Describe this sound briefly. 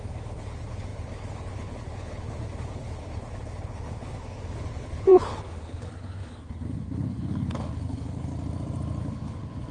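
Motorcycle running at low speed, a steady low engine hum with wind and road noise, as heard from on the bike.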